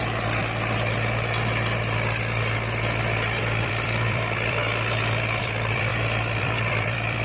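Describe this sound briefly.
Ghazi tractor's diesel engine running steadily under heavy load, pulling a 16-disc harrow with its discs set wide open, so that the tractor's wheels are slipping.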